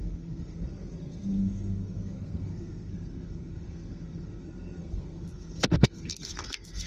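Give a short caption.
Steady drone of a truck cab cruising at highway speed, engine and road noise with a low hum.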